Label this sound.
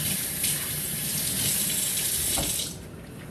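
water tap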